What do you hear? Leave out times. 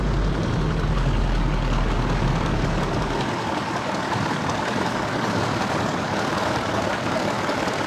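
Vintage propeller aircraft engines: a biplane's engine passes overhead.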